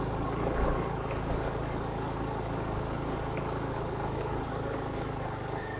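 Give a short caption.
Motorcycle engine running steadily at cruising speed, a low even hum over a constant hiss of road noise.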